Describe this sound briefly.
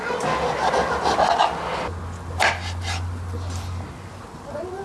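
Kitchen knife slicing a xoconostle (sour prickly pear) on a wooden cutting board.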